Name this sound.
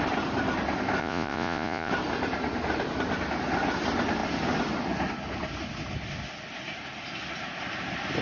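passenger train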